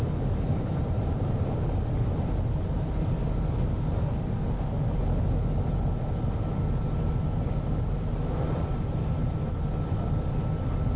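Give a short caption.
JR Kyushu 817 series electric train running at a steady speed, heard from inside the car: a steady low rumble of the running gear with a faint high whine held throughout.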